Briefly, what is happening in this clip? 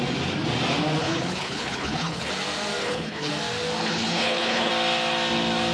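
Several demolition derby cars' engines revving unevenly in the arena.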